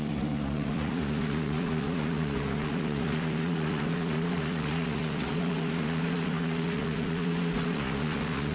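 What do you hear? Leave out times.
Outboard motor running at a steady cruising speed, pushing a wooden dugout canoe, with water rushing and spraying along the hull.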